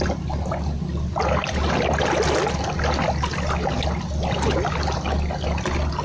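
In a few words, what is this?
water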